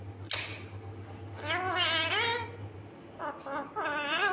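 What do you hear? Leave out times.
Indian ringneck parrot giving two wavering, warbling calls.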